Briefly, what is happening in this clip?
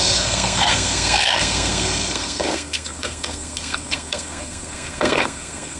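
Trowel scraping and tapping wet mortar, with stones knocking as they are set into a stone veneer wall: scattered short clicks and scrapes with a few sharper knocks. A bird calls a few times in the background.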